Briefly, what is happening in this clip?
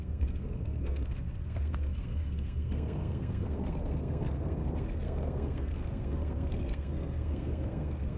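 Bicycle riding noise picked up by a handlebar-mounted camera.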